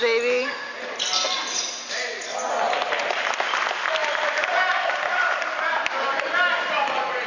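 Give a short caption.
Basketball being dribbled and bouncing on a hardwood gym floor during a youth game, with many overlapping voices of players and spectators calling out, echoing in a large gym.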